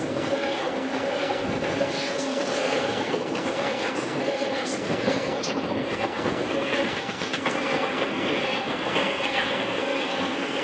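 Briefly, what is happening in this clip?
Freight train cars rolling past close by: a steady rumble and rattle of steel wheels on the rails, with a few sharp clicks and faint steady squeal tones from the wheels.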